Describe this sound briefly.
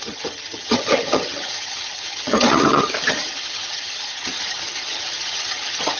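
Diced vegetables and ground beef sizzling faintly in a large aluminium pot.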